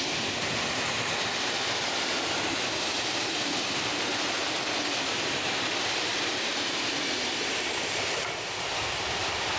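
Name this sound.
freight train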